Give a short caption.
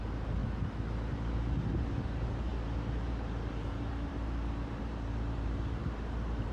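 Steady low rumble of road traffic with a faint hum in it, picked up outdoors, with no distinct sudden sounds standing out.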